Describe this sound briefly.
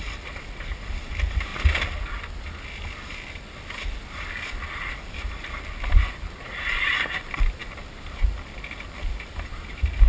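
Muffled low rumble of wind and jostling on a dirt bike's onboard camera as the bike rolls down a rough rocky trail, with irregular thumps as it jolts over stones.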